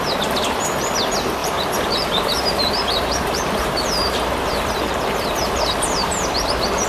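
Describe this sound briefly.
A steady rush of water with forest birds chirping over it: many short, quick, high calls, often several in quick succession.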